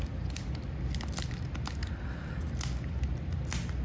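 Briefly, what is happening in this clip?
Wax-paper wrapper of a trading-card pack being peeled and torn open by hand, with a run of irregular sharp crackles and small tears as a stubborn glued seal gives way.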